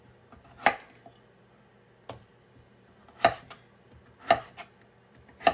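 Chef's knife slicing delicata squash into half-moon pieces, each cut ending in a sharp knock on a wooden cutting board. About five chops come roughly a second apart.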